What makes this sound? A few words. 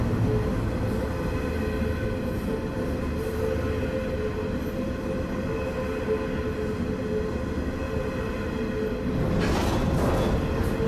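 freight train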